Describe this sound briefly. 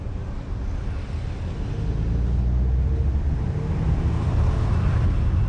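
Car driving slowly along a street, heard from a roof-mounted camera.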